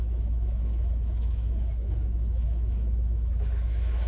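Steady low hum of room tone with no speech, and a faint rustle of hair being handled about one and a half seconds in.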